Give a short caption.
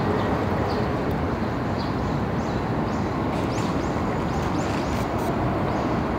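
Outdoor ambience: a steady low rush of background noise.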